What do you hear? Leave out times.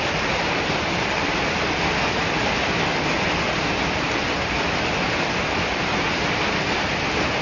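Steady rain falling during a thunderstorm, an even hiss with no thunder or other sudden sound.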